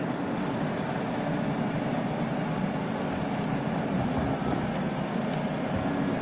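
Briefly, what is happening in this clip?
Caterpillar 320C tracked excavator's diesel engine running steadily under working load as it digs and swings, with soil and rocks now and then dropping from the bucket into the truck's steel dump bed.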